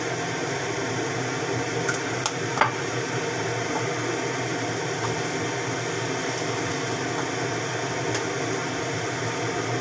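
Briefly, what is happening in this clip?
A steady mechanical kitchen hum.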